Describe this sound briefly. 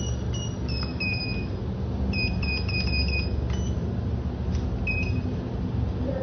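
Lift car operating-panel floor buttons beeping as they are pressed one after another: about fifteen short, high beeps at irregular spacing, several in quick runs, over a steady low hum.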